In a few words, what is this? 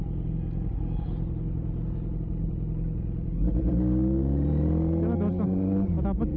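motorcycle engine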